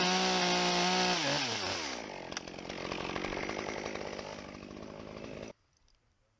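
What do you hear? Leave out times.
Two-stroke top-handle chainsaw idling, with the throttle opened in three bursts.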